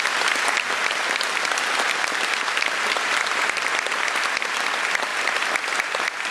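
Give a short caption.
Opera house audience applauding: a faint held low note.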